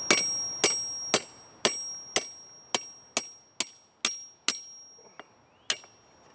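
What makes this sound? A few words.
hammer and anvil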